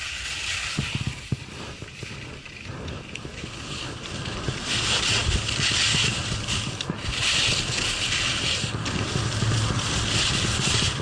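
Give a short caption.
Skis scraping and hissing over hard-packed snow.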